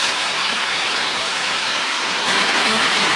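Water of a small rock waterfall rushing and splashing close by, a steady hiss-like rush that steps up suddenly, louder and brighter, about two seconds in.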